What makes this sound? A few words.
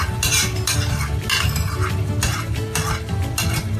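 stirring spoon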